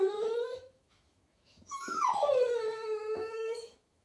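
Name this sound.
dog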